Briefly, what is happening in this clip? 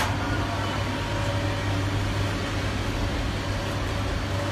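Steady drone of commercial kitchen machinery with a constant low hum, broken by a few sharp metal clicks and knocks.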